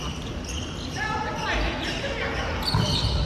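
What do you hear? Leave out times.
Indoor volleyball play: the ball being struck and landing gives sharp thumps at intervals, and players' voices call out. All of it echoes in a large gym hall.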